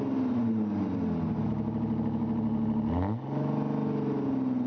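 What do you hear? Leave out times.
A 2010 Dodge Challenger SE's 3.5-litre V6 through a Borla true-dual exhaust, heard at the tailpipe.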